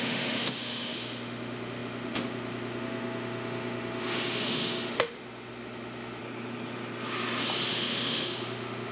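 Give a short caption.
Valve springs, retainers and tools clicking and clinking against a Cummins 855 cast-iron cylinder head during valve reassembly, over a steady low hum. The clicks are sharp and scattered.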